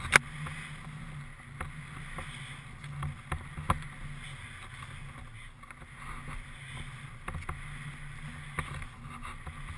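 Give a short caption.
Skis running through deep powder snow: a steady rushing hiss picked up by a pole-mounted camera, with a few sharp knocks.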